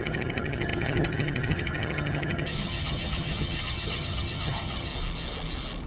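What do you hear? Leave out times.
Large single-action fishing reel being cranked to reel in a fish, its ratchet clicking in a fast, even run.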